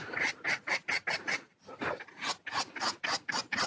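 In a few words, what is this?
file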